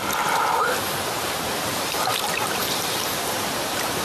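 Water sloshing and trickling around a hand holding a released pike in shallow reedy water, with a brief louder splash in the first second and a few small clicks about two seconds in.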